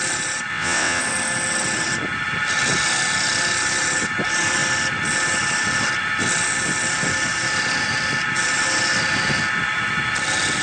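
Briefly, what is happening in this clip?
Wood lathe starting up and spinning a large wood blank while a turning gouge cuts into it: a steady motor hum under a loud cutting noise, broken by many short gaps.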